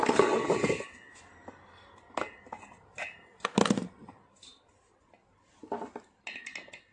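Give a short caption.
Spin mop's jammed spindle and bearing squeaking as it is twisted back and forth with pliers after oiling.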